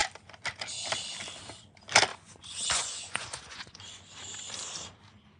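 Handling noise of plastic toys and the phone: a few sharp clicks and knocks, the loudest about one and a half seconds in, between stretches of rustling.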